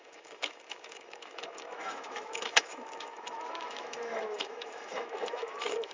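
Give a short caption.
Hand saddle-stitching leather: small sharp clicks and ticks of steel needles and an awl against each other and the work, with the soft rasp of thread drawn through the stitch holes, irregular and scattered.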